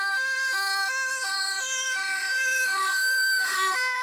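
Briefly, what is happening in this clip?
Dutch ambulance on an urgent call sounding its two-tone siren, which switches back and forth between two pitches.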